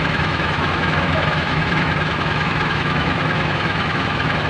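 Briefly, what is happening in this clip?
A steady low mechanical hum with an even background noise.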